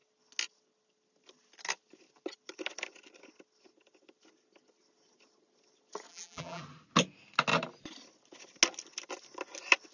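A sharp blade scoring 2 mm rigid polystyrene board along a steel ruler: several short scraping runs, with irregular sharp clicks and knocks as the ruler and board are handled.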